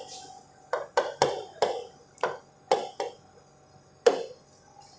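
Fingertips tapping on the glass of a large interactive touchscreen board while typing on its on-screen keyboard: about ten short, sharp taps at an irregular typing pace, the loudest one about four seconds in.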